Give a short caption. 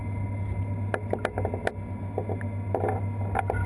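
Steady hum of the kinetic sculpture's machinery.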